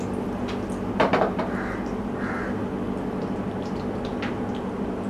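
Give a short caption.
Cashews and almonds sizzling steadily as they fry in hot ghee in a pan, with a few sharp knocks against the pan.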